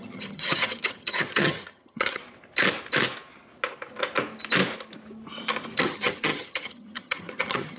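Cordless impact driver running down valve cover bolts: short bursts of rapid hammering clicks, about five of them with brief pauses between.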